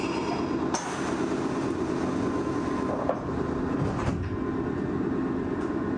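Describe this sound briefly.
Meitetsu 6000 series electric train running, heard from inside the passenger car: a steady rumble of motors and wheels on rail, with a few sharp clicks along the way.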